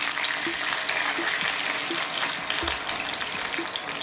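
Water poured into a hot, oiled wok, hissing and sizzling as the stream hits the hot pan and food, gradually easing off toward the end.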